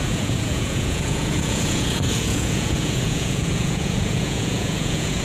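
Distant aerial fireworks shells bursting with sharp booms, one just after the start and another about two seconds in, over a steady low rumble.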